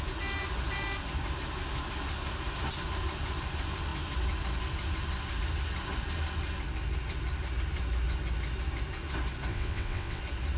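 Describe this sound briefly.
Y1 diesel railcar running on the line, heard from the driver's cab.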